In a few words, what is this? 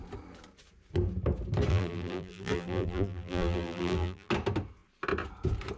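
draining water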